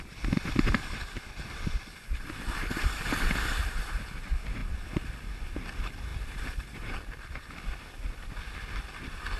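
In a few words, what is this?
skis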